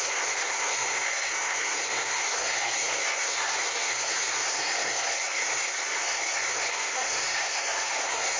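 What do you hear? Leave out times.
Cheap Harbor Freight angle grinder starting suddenly and cutting into a Kärcher pressure washer's pump housing. Its whine rises and falls as the disc is pressed into the work.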